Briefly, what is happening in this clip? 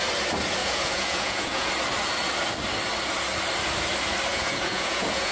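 Loud power tool running in long stretches.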